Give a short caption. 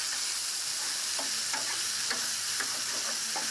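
Food frying in hot oil: a loud, steady sizzle, with scattered pops and clicks.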